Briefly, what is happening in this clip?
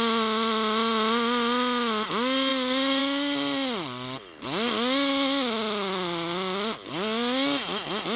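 Two-stroke gas chainsaw cutting into a large tree trunk.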